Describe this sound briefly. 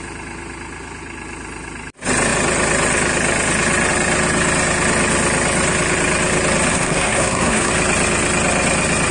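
Escorts tractor's diesel engine running steadily while pulling a disc plough through turf.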